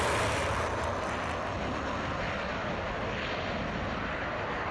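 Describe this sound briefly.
F-16 fighter jet engine at full power on its takeoff run and climb-out.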